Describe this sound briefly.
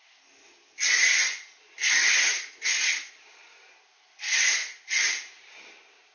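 Small aerosol can of L'Oréal Elnett hairspray spraying onto hair in short hissing bursts.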